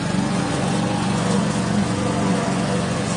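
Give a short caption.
Gas walk-behind push mower's small engine running steadily as it cuts grass.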